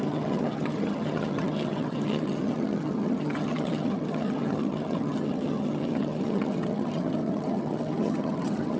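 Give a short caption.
A 12-inch gauge live-steam Shay train running steadily along its track, a continuous running noise with a few faint clicks scattered through it.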